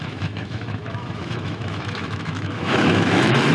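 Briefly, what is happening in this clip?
Two funny cars at the starting line, engines running low.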